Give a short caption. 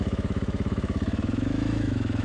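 KTM 450 EXC enduro motorcycle's single-cylinder four-stroke engine running at low, fairly steady revs under way.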